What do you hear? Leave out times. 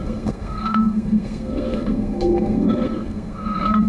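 Reverse-reverbed kalimba sample paired with a grainy texture that is almost like sand being dropped onto the kalimba.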